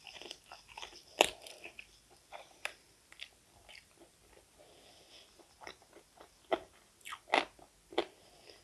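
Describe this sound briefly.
Biting into and chewing crispy fried chicken: irregular sharp crunches of the fried crust, close to the microphone.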